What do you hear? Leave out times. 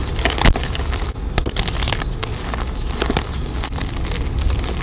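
Hands squeezing and crumbling blocks of dyed reformed gym chalk: dense, crackly crunching as the blocks break into gritty pieces and powder.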